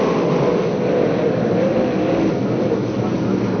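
A pack of dirt-track sprint cars racing under power into a turn, their V8 engines sounding together as one dense, steady engine noise whose pitch wavers slightly up and down.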